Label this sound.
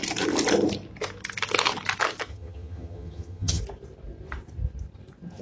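paper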